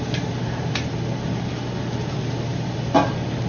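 Steady frying noise from egg and chopped scallions cooking in a wok over a constant stove hum. A metal spatula clicks lightly against the wok twice, then knocks it once more sharply about two and a half seconds in.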